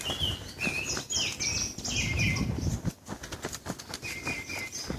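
A songbird singing runs of short, high chirping notes, one run in the first half and another near the end, over a hiker's footsteps on a dirt trail.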